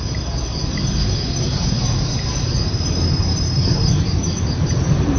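An insect's steady, high-pitched trill, which stops about two-thirds of the way through, over a low rumble.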